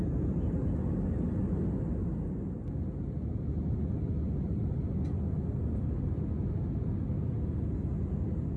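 Jet airliner heard from inside the cabin during takeoff and initial climb: engine and airflow noise, a loud, steady low rumble.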